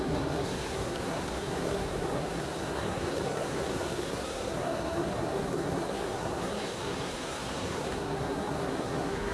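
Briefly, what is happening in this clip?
Single-cylinder nitro glow engine of a 120-size RC sport plane running in flight with its propeller, heard from right behind the engine over a steady rush of air. The engine note holds steady.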